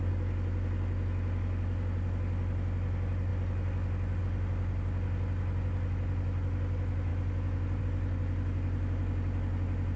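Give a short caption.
Narrowboat's diesel engine running steadily while the boat cruises, an even low drone.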